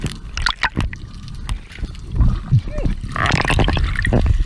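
Water heard underwater around a diver: scattered sharp clicks and knocks with gurgling, and a dense burst of bubbling about three and a half seconds in.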